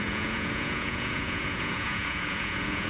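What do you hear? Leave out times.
KTM motorcycle engine under way, its pitch climbing several times as it accelerates and dropping back between climbs, under a steady rush of wind on the helmet microphone.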